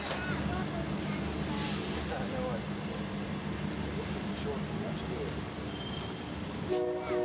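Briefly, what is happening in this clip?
Freight train of open-top hopper cars rolling past close by, a steady rumble of wheels on rail.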